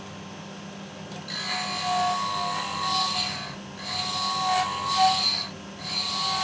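Steel meat grinder blade pressed against a motor-driven grinding wheel to sharpen it: a rough, ringing grind in three passes of about two seconds each, the first starting about one and a half seconds in, over the steady hum of the running motor.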